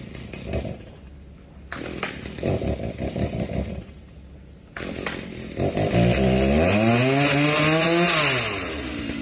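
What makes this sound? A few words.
chainsaw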